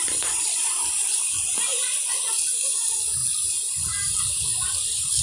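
Steady rushing hiss of water: rain or floodwater running. A low rumble joins about four seconds in.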